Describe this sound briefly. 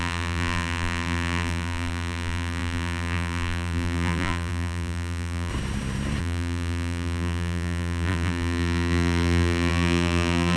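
Motorcycle engine running on the road, with wind rushing over the helmet-mounted microphone.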